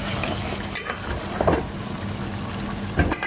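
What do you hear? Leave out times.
Pork pieces sizzling steadily in a pan as the braising liquid cooks away almost completely.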